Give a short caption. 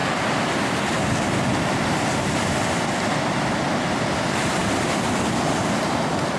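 Ocean surf breaking: a steady rushing wash of waves that swells louder now and then.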